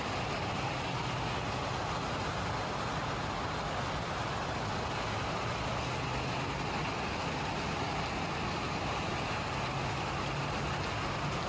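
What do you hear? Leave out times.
Rain falling on a corrugated steel carport roof and the ground around it, an even hiss of many drops.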